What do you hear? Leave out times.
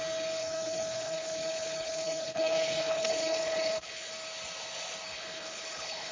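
Vacuum cleaner running with a steady whine, sucking dust through its hose nozzle from a refrigerator's condenser coils and compressor compartment. It gets abruptly louder and softer several times as the nozzle moves over the coils and panel.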